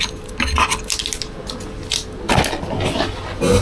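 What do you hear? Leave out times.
Irregular clicks, crinkles and scrapes of a liquid cat-treat tube being handled and squeezed and the treat mixed in a small metal tin lid, with a few louder knocks. A faint steady hum runs underneath.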